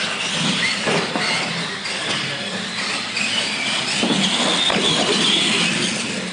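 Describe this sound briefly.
Radio-controlled monster trucks racing on a concrete floor: a high electric-motor and gear whine that wavers up and down with the throttle, over a steady hiss.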